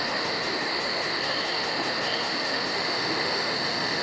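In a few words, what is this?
insects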